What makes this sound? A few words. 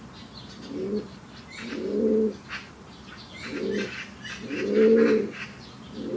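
pigeon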